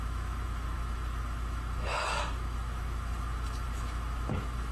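A man's sharp, breathy breath, lasting about half a second, about two seconds in, then a single short knock near the end, over a steady low room hum.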